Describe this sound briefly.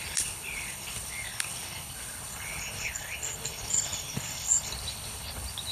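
Birds chirping and calling, many short scattered notes, over a steady low outdoor rumble.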